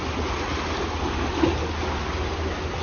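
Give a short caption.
Steady sea ambience: calm water washing gently against the breakwater's concrete tetrapods, under a low rumble of wind on the microphone.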